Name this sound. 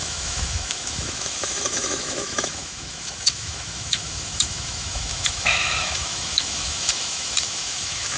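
boiling soup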